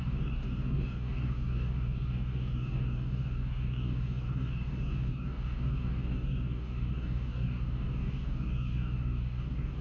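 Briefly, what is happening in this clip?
Single-engine piston airplane's engine and propeller droning steadily, heard from inside the cockpit.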